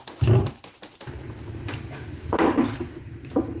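Leather strap and workpieces knocking and sliding on a wooden tabletop as they are handled: one loud knock about half a second in and two lighter ones later. A steady low hum comes in about a second in and continues.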